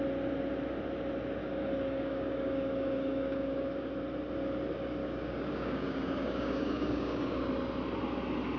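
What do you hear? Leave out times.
Diesel engine of a JCB tracked excavator running steadily under working load while it digs and swings. The engine note swells and eases a few times as the boom and bucket are worked.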